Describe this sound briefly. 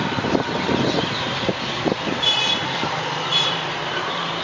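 Steady outdoor din of road traffic mixed with the calls of a large flock of bank mynas.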